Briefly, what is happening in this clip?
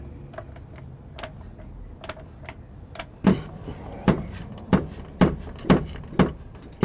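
Sharp metal knocks at a motorhome's front suspension as a shock absorber is fitted.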